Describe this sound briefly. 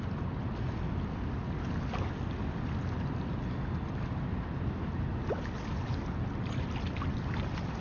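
Wind rumbling on the microphone over small waves lapping at a rocky shoreline, with scattered small clicks.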